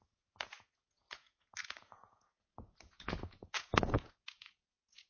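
A kitten playing with a cat teaser stick on a tatami mat: scattered taps, scuffs and knocks of paws and the stick on the straw mat. There is one louder thud about four seconds in and about a second of scratchy rustling near the end.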